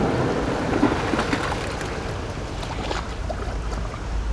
淡水海關碼頭, New Taipei City - Waves
Wind, Waves, Small pier
Sony PCM D50